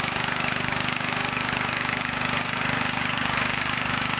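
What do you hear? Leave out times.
A 13 HP single-cylinder diesel power tiller running steadily while it tills dry soil, its engine chugging evenly under a dense rattle and hiss.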